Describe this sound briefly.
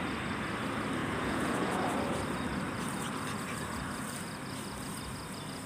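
Insects chirring steadily in a fast, even pulse.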